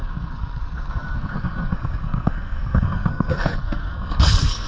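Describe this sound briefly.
Construction machinery running.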